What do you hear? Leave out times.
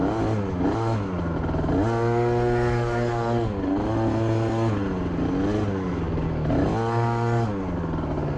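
Dirt bike engine revving up and falling back over and over as it is ridden on a trail.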